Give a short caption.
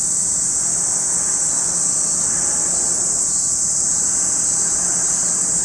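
A chorus of cicadas makes a steady, high-pitched, unbroken buzz.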